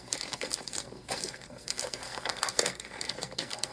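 Wrapping paper crinkling in short, irregular rustles as hands fold and press it over the side of a gift box.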